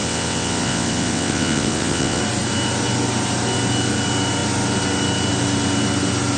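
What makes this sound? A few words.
machinery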